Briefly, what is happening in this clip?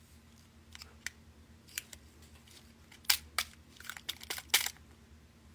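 Small tumbled sugilite stones clicking and rattling against each other in a small cardboard box as it is tilted and turned, in several short spells of quick clicks.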